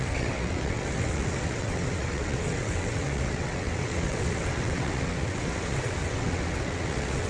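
Ski ergometer's air-resistance flywheel fan whooshing steadily while the handles are pulled down in repeated strokes.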